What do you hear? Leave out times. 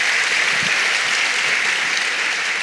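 Audience applause.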